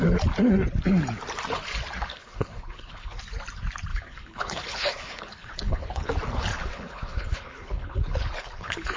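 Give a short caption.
Kayak paddling: the paddle dipping and water trickling and splashing in irregular strokes.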